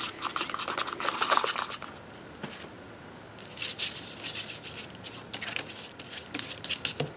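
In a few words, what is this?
epoxy mixing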